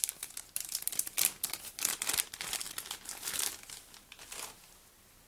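Thin clear plastic packaging bag crinkling and crackling in the hands as it is opened and the small fabric toy curtains are taken out. The crackling stops about four and a half seconds in, with one faint rustle after.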